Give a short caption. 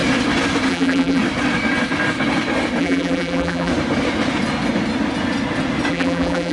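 Freight train's cars rolling steadily past, a loud, even rumble of steel wheels on the rails.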